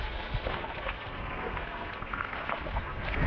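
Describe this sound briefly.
Wind rumbling on the microphone over water around a boat, with scattered small clicks and knocks.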